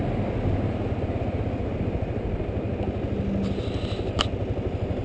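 Motorcycle engine running with a steady low rumble of engine and road noise while riding slowly in traffic. A sharp click about four seconds in.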